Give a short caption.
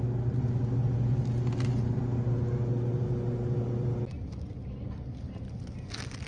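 Supermarket ambience.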